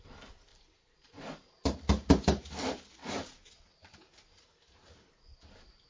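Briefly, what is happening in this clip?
A hand scraping and brushing damp red-dyed sticky rice off a woven tray, in irregular rustling strokes.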